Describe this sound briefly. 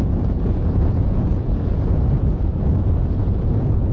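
Wind rushing over the microphone of a camera carried on a flying RC sailplane: a steady, loud, low buffeting rumble with no motor tone in it.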